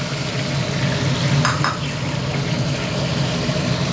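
Two freshly cracked eggs frying in hot oil in a wok alongside pork, a steady sizzle, with two quick knocks of the metal spatula against the wok about one and a half seconds in.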